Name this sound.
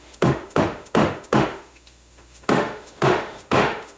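mallet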